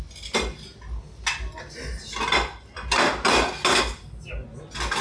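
Porcelain plates and cutlery clinking and clattering as plates are set down, filled and picked up, in irregular separate clatters, the loudest a little past three seconds in.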